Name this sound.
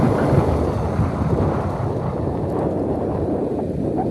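vehicle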